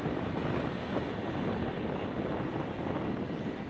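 Steady rush of wind buffeting the microphone over the rumble of a moving vehicle on the road.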